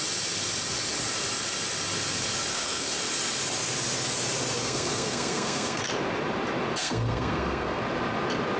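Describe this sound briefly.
Tormach 1100M CNC mill drilling holes in a small hub, its mist coolant spraying onto the drill with a steady hiss.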